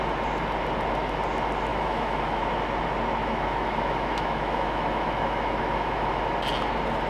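Steady whirring fan noise from running computer equipment, unchanging, with a faint constant high whine and a low hum underneath.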